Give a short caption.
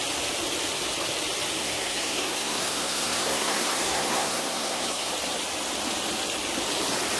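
Small waterfall pouring steadily over mossy rock and splashing into a pool. The rush of water shifts in tone a few times.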